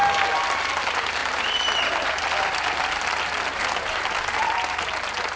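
Crowd applauding, the clapping dying away near the end.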